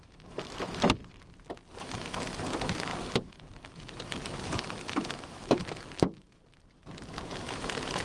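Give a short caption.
Hail just over golf-ball size and heavy rain pelting down from a tornadic supercell, with sharp cracks of single hailstones striking.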